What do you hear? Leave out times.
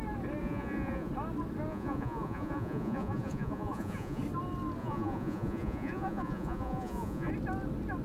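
Steady low engine and tyre rumble inside a moving car's cabin, with a radio talk programme playing over it.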